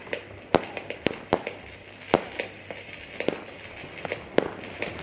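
Lidl 'Black Ice' consumer firework going off: a rapid, irregular string of sharp bangs, about three a second, as shots burst overhead, with crackling between them and some bangs much louder than others.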